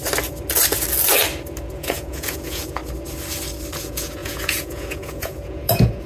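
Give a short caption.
Paper ephemera being handled and shuffled: rustling and light taps.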